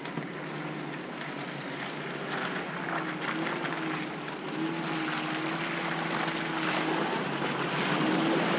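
Jeep Cherokee Trailhawk driving through a muddy, water-filled rut, its engine note rising and falling with the throttle while the tyres splash and slosh through the water. The sound grows steadily louder as the Jeep comes closer and pushes into the water.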